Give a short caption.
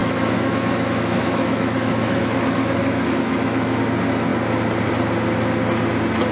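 Hitachi 470 long-reach demolition excavator's diesel engine running with a steady, unchanging drone.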